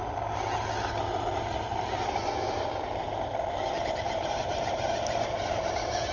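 WPL C74 Suzuki Jimny RC crawler's 370 brushed motor and gearbox whining steadily as the truck crawls over dirt and twigs.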